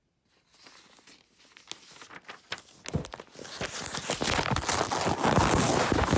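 Sheet of paper crumpled and torn right against the microphone. It starts faint about half a second in and builds into a loud, dense crackle of many sharp clicks.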